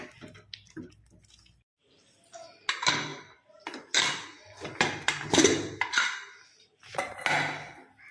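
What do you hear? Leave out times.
An aluminium pressure cooker is being opened.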